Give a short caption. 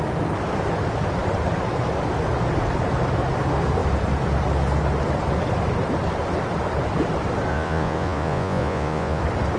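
Shallow river flowing over a gravel and stone bed: a steady babble of running water.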